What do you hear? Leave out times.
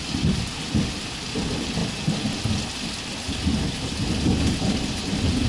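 Thunder over steady rain.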